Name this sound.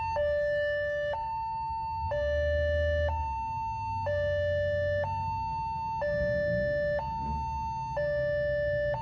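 level crossing alarm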